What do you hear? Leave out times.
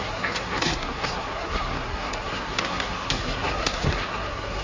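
A steady engine hum, with scattered knocks and clanks of scrap being shifted in a pickup truck bed.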